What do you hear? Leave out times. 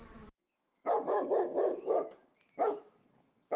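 A run of different animal sounds with short gaps between them.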